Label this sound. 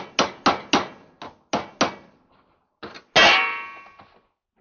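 hammer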